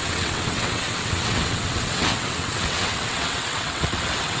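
Steady rush of water and wind around a sailing boat under way, heard from inside its cabin, with a few soft low knocks.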